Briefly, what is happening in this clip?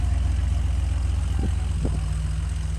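Chevrolet Corvette's 383 stroker small-block V8 idling steadily with no revving.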